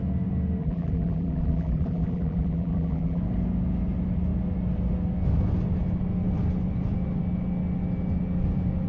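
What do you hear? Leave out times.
Scania K270UB bus's five-cylinder diesel engine driving the bus along, heard from inside the passenger saloon: a steady low drone, with the engine note rising and falling as the bus speeds up and slows. A few sharp clicks and rattles are heard along the way.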